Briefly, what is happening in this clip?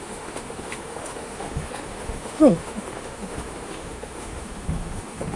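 Heavy rain pouring down in a steady hiss.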